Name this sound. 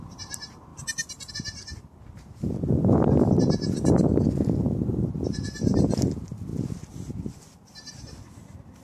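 goat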